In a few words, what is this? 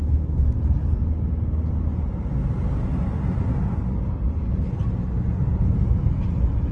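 car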